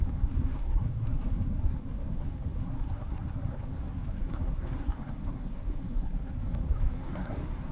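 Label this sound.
wind and water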